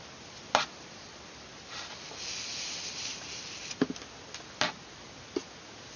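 Hands handling and pulling knotting cords through a knot: a handful of small clicks and taps, with a brief soft rustle of cord being drawn through the loops in the middle.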